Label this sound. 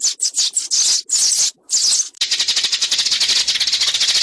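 sparrow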